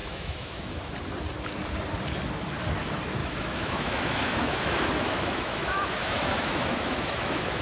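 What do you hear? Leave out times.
Small waves breaking and washing up a sandy shore, swelling and ebbing with each wave, with wind buffeting the microphone.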